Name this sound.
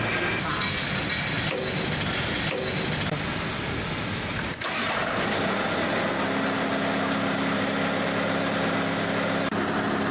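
diesel engine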